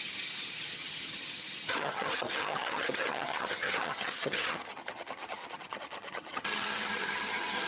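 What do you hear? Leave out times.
A string of car-detailing sounds: steady spraying hiss, a quick run of scrubbing strokes as foam is worked over a plastic engine cover.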